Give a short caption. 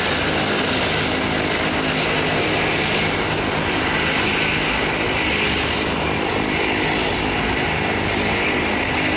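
Turboprop aircraft engines.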